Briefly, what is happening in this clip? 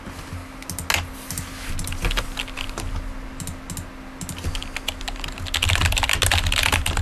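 Typing on a computer keyboard.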